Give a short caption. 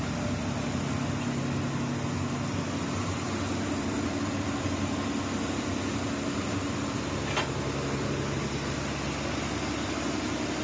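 A truck-mounted water well drilling rig's diesel engine running steadily.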